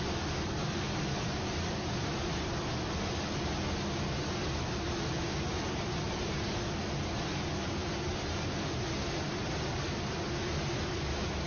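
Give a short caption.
CNC router spindle milling a door panel: a loud, steady rushing noise of cutter and machine with a low steady hum beneath it.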